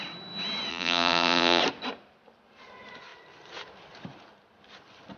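Cordless drill driving into the wooden boards of a raised-bed frame, run in two short bursts that each rise in pitch, then a longer, louder run that cuts off a little over one and a half seconds in. Faint clicks and knocks of handling follow.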